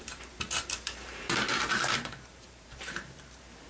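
Tape runner being drawn across paper hearts: a run of light clicks, then a short scratchy rasp about one and a half seconds in, with faint paper handling after.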